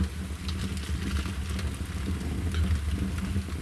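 Wood fire crackling in a brick barbecue hearth during a test firing of a freshly built smoke hood: scattered small pops and snaps over a steady low rumble.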